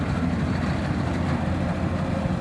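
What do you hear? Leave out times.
Kubota DC-105X rice combine harvester running steadily as it cuts standing rice, its diesel engine under working load giving a loud, even, low hum.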